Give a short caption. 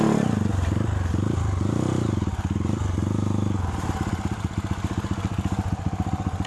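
Trail motorcycle engine idling.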